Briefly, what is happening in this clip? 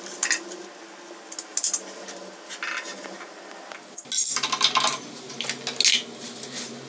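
Irregular knocks, taps and metallic clinks of tools and pine boards being handled, picked up and set down.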